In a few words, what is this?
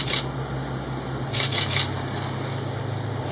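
camera shutter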